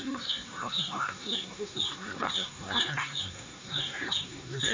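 Chicks peeping faintly in a steady run of high, falling peeps, two or three a second, with a few soft low clucks from the hens.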